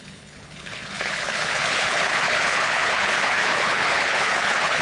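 Large audience applauding, starting about a second in and quickly swelling to a steady level.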